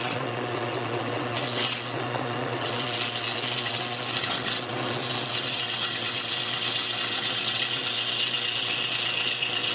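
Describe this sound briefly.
Homemade wood lathe running with a steady hum while a hand-held turning tool cuts into the inside of a spinning wooden bowl: a continuous hissing, scraping rasp of shavings peeling off, swelling and easing as the cut goes on.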